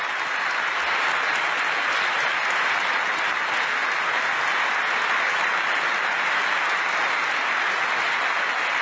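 A large audience applauding steadily, a sustained ovation with no break.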